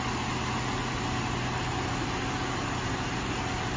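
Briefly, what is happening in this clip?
D&S Quicksilver automatic rollover car wash running over a pickup truck: a steady hiss of water spray over a constant machine hum.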